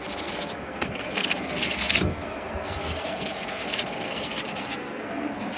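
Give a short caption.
Hands rubbing along a nylon tent's seams, the fabric rustling and scraping steadily, as DIY seam sealer is worked into the peeling seams.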